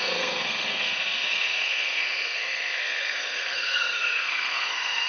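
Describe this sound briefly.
Circular saw running off a Champion 4000-watt portable generator.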